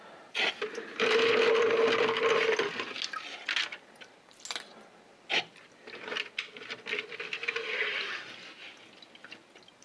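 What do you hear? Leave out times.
A hand rummages through liquid degreaser in a plastic jar, sloshing and splashing as it pulls out steel rotary-table parts. Metal parts clink and knock against each other and the bench as they are lifted out and set down.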